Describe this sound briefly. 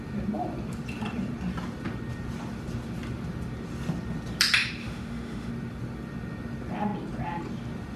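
A few short, sharp clinks.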